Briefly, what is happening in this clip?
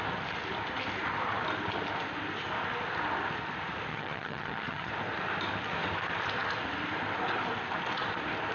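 Sugar syrup boiling hard in a stainless steel pan: a steady bubbling with many small pops, as the sugar dissolves fully in the water.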